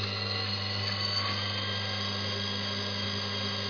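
Balancing machine spinning a Ford 351 Windsor crankshaft on a measuring run to read the remaining imbalance: a steady hum with a faint whine.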